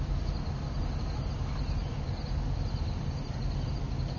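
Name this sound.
insects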